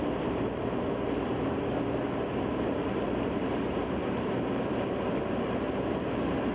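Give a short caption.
SAKPATTANA KM-AMT No.9.9 corn combine harvester running steadily while harvesting standing corn: its engine and machinery make a loud, even drone.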